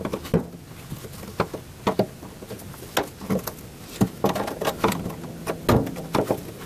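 Irregular metal clicks, taps and scrapes from a hand tool working the tabs of the fuel level sender's locking ring on a Triumph Spitfire's fuel tank. Three sharper knocks stand out: one under half a second in, one midway and one near the end.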